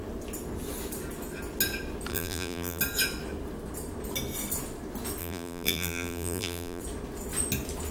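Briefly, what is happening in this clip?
Close-up eating sounds: chewing and lip-smacking of bacon, eggs and toast as a string of irregular wet clicks, with now and then a fork against a plate, over a steady low hum.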